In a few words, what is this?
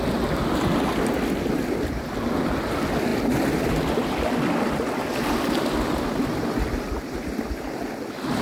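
waves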